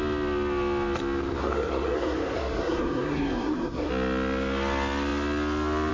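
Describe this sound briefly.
Yamaha MT-03's 321 cc parallel-twin engine running through an SC-Project full exhaust under acceleration at highway speed.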